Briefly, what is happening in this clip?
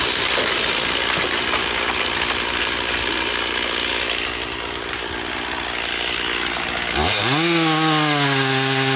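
Chainsaw cutting through a dead tan oak trunk.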